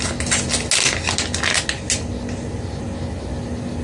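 Clear plastic bag around a wax-melt sample crinkling as it is handled, with one louder crackle about a second in; the rustling dies away after about two seconds.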